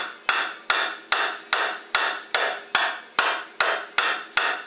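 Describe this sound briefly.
Ball-peen hammer striking the head of a rusted, seized steel lower control arm bolt.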